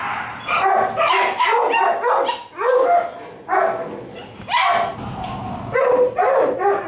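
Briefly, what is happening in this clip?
Shelter dogs in kennel runs barking over and over, many short barks at different pitches following each other closely.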